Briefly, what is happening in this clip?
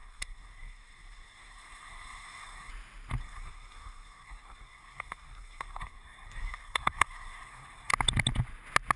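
Mountain bike riding fast down a rough dirt trail: a steady rumble of tyres on dirt, broken by bouts of rattling and clattering as the bike hits roots and rocks.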